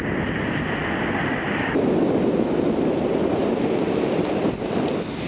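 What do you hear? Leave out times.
Small Gulf of Mexico waves breaking and washing up the sand, with wind rumbling on the microphone.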